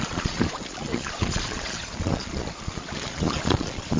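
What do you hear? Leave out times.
Wind buffeting the microphone in irregular gusts, with small waves lapping in shallow sea water.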